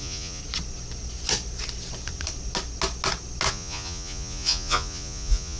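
A handful of sharp, irregular clicks and taps on a hard surface, loudest about a second in and again near the middle, over a faint steady high hiss.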